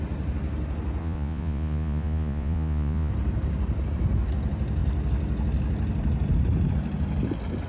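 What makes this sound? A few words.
car engine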